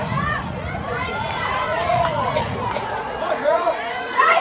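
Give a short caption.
Scattered shouts and calls from several voices across a soccer match, not close enough to make out words.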